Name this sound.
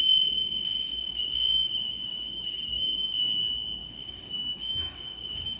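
chime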